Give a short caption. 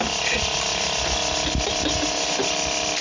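A steady mechanical hum with scattered light clicks and knocks.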